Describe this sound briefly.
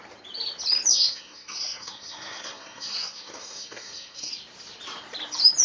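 Caged finches chirping and giving short rising whistle notes, mixed with the flutter of wings and small knocks and rustles as the birds hop about the cages. The calls come in scattered bursts.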